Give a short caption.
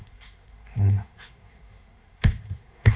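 Computer keyboard keys clicking a few times in typing.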